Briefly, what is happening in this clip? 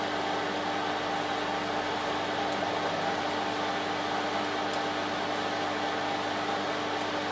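Soldering fume extractor fan running steadily with a whirring hum.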